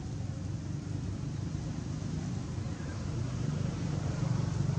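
Steady low engine rumble of a nearby motor vehicle, getting louder near the end.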